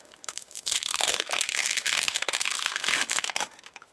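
Crinkling plastic wrapper being peeled and pulled off a small toy ball, a dense crackle of many small clicks starting about a second in and stopping just before the end.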